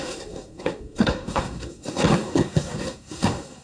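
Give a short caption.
Kawasaki Prairie 400's hard plastic inner fender panel being slid and pushed into place by hand, with irregular scrapes, knocks and clunks of plastic against the frame.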